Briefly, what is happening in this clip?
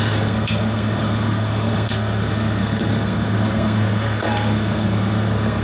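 A few sharp knocks and taps of hands and a utensil against a wooden board.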